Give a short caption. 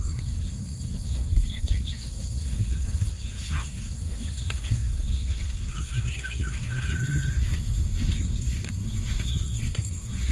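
Wind rumbling unevenly on the microphone, under a steady high insect drone with a few short bird chirps.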